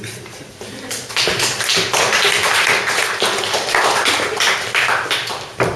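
A small audience clapping, a dense patter of many hand claps that starts about a second in.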